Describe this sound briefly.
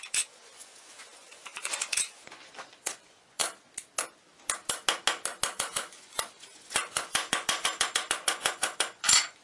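Small hammer tapping a thin copper sheet folded around the base of a sword blade against an anvil.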